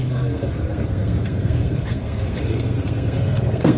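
Street background noise: a steady low engine hum under faint, indistinct voices.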